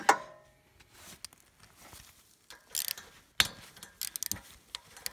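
Light metallic clicks and taps from the exposed rocker arms and push-rod valve train of a small Chinese petrol engine, moved by a gloved hand. One sharp click with a brief ring comes under half a second in; after a quiet spell a quick cluster of clicks follows. The engine has no compression, and the owner thinks a valve is stuck.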